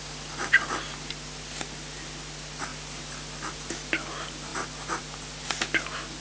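Pen writing on a yellow lined legal pad: short, irregular scratches of the tip across the paper as words are written out.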